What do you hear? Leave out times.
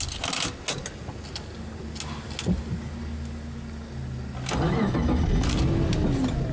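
A thud and a few clicks.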